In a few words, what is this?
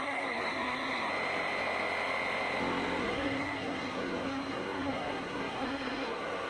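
electric motor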